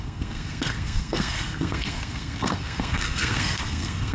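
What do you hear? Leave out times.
Handling noise from a handheld phone being moved about: irregular sharp clicks and short scrapes over a steady low rumble.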